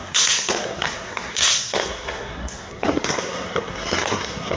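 Fireworks going off: a string of sharp bangs and pops at irregular intervals over a low rumble, with a dense cluster of bangs about three seconds in.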